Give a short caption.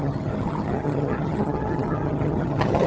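A group of sea lions calling in the water, many overlapping barks and groans, over a steady low rumble.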